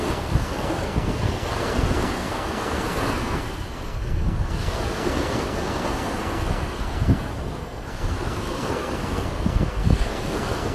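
Small sea waves breaking and washing up on a sandy shore in a steady wash of surf, with wind gusting on the microphone.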